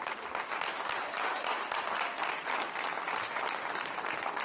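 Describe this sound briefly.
Audience applauding: dense, steady clapping from many hands.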